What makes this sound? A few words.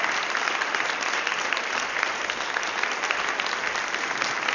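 applause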